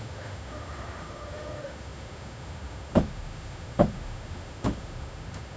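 A chicken gives one short call, then three sharp knocks land a little under a second apart, followed by two lighter knocks near the end.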